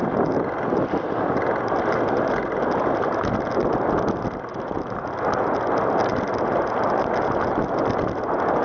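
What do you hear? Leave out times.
Steady rush of wind on the microphone mixed with bicycle tyres rolling on an asphalt path.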